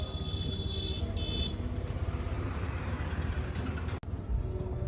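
Street traffic of scooters and motorbikes heard from the road, a steady low rumble, with a short, high-pitched vehicle horn tooting twice about a second in.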